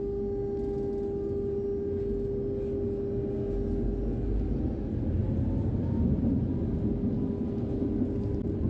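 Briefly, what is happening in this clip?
Interior of a Warsaw tram in motion: a constant rumble under an electric traction-motor whine.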